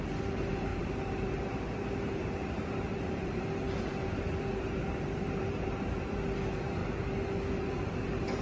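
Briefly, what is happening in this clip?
Steady machinery drone of a factory workshop, a constant hum over a broad rushing noise.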